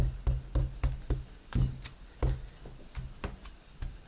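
Wooden-backed rubber stamp tapped on an ink pad and pressed down on a padded car sunshade: about a dozen light knocks, quickest in the first second and a half, the loudest a little under two seconds in.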